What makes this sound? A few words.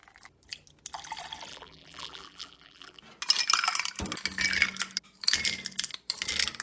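kitchen handling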